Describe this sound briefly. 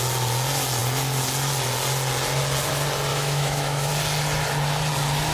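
Turbocharged diesel pulling tractor at full throttle under heavy load, hauling a weight-transfer sled. The engine note is loud and steady.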